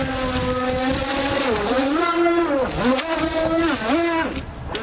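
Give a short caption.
Brushless electric motor of a radio-controlled speedboat on a 3S LiPo whining at speed, its pitch dipping and rising again and again with the throttle.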